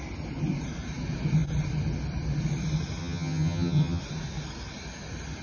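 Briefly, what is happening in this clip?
Aerosol spray paint can hissing as paint is sprayed onto a barrel barbecue grill, with a few sharp clicks in between.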